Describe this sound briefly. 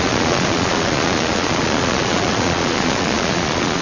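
Mountain stream cascading through a narrow rock channel.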